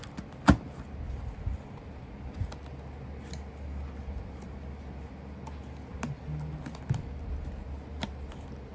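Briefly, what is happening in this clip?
Cardboard fan box being handled and opened: scattered taps, clicks and rustles of the cardboard.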